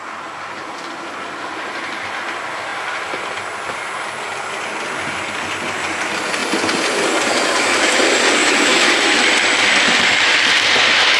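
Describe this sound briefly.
OO gauge model train, a Hornby Railroad LNER P2 locomotive hauling four teak coaches, running on the track with a steady rattle of wheels on rails.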